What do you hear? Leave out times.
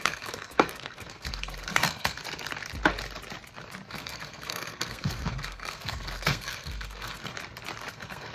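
White plastic mailer bag being torn open and crinkled by hand, in irregular ripping and rustling bursts.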